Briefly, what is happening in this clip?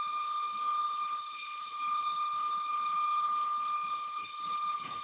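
Steam whistle of the vintage EIR 21 steam locomotive blowing one long, steady note over hissing steam.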